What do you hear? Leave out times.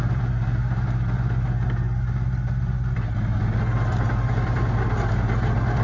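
Small Komatsu crawler bulldozer's diesel engine running steadily as it pushes soil.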